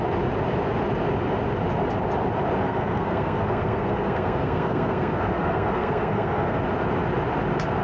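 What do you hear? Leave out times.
Hokkaido Shinkansen train running at high speed, up to 210 km/h, through the Seikan Tunnel, heard from inside the passenger car: a loud, steady rumble and rush of wheels on rail and air in the tunnel.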